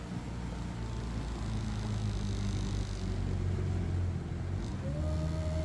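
Kawasaki Ultra 310LX-S jet ski's supercharged four-cylinder engine running at low speed. A steady low drone carries a thin whine that drops out near the start and comes back slightly higher about four and a half seconds in.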